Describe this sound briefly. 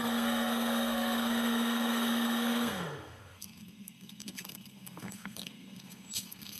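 LaserPecker 2 blue diode laser engraver running with a steady high whine.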